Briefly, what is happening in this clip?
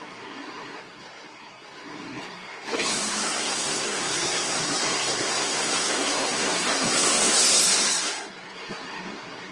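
Wood-Mizer LT15 portable band sawmill running, its band blade sawing through a hard maple log with a loud, steady hiss.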